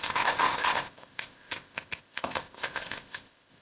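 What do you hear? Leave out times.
Plastic clicks and clacks of a Nerf Rival Knockout blaster being handled, loaded and primed. The loading is fumbled because the clip's restrictor peg is still in place.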